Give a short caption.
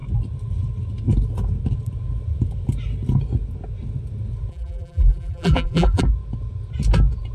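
Screwdriver turning and clicking on the centre screw of a top-loading washing machine's plastic pulsator as the wheel is tightened down: irregular metal clicks and knocks, with a steady low rumble underneath.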